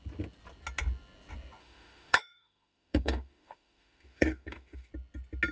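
Metal parts of a disassembled vacuum cleaner motor clinking and knocking as they are handled and set down on a workbench, with one sharp ringing clink about two seconds in.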